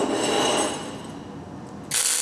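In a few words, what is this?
welder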